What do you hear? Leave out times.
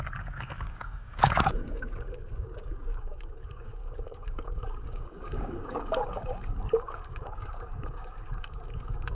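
Muffled water sloshing and gurgling heard with the camera under the surface, with a low rumble and scattered clicks and knocks.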